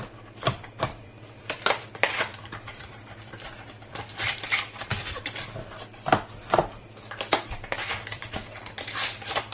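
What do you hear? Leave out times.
A sealed box of trading cards being opened and its packs and cards handled: irregular clicks, taps and brief rustling and crinkling of wrapper, cardboard and card stock.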